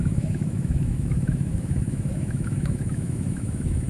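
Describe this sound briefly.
A steady low rumble under a constant high insect drone, with scattered short chirps.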